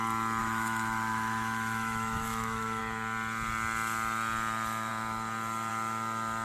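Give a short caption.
Small engine of a backpack power sprayer running steadily at high speed, spraying mist over a rice crop.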